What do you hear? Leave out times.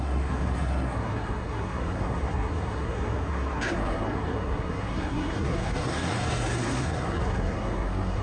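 Steady noise of heavy multi-lane city traffic.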